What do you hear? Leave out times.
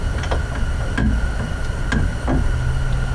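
Manual gearbox being shifted through the gears by hand with a home-made extended shifter rod in a stationary car: a string of about ten clunks and clicks from the shifter and linkage, at uneven intervals.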